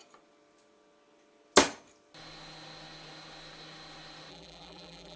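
A single sharp metallic clank about one and a half seconds in. Then a drill press starts running steadily for the rest of the time, drilling into an aluminum part.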